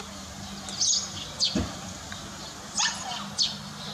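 Short high chirps of small birds calling at intervals, over a steady low hum, with one dull thump about two seconds in.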